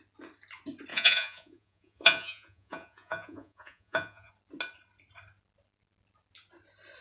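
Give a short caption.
Fork and spoon clinking and scraping against ceramic plates: a run of short, sharp clinks.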